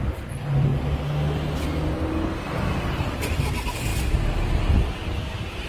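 A car driving past on the street: its engine note shows briefly in the first seconds over a low rumble of street noise.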